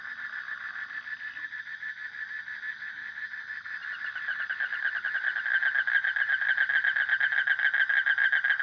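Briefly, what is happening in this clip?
Frog calling in long, fast pulsing trills, one after another.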